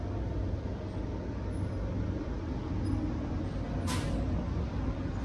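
Steady low rumble of a vehicle repair shop's background, with one short hiss about three and a half seconds in.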